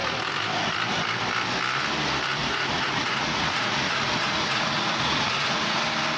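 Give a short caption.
Fiat 640 tractor's four-cylinder diesel engine running.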